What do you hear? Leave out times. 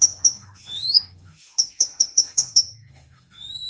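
Male kolibri ninja (Van Hasselt's sunbird) singing vigorously: a high-pitched chattering run of quick sweeping notes broken by bursts of fast rattling trills, with short pauses between phrases.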